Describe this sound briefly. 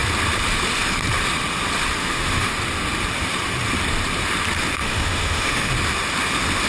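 Whitewater rapids rushing around a kayak in a river at high flow, a steady wash of churning water.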